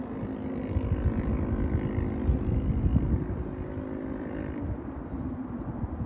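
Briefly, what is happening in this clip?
Wind buffeting the microphone.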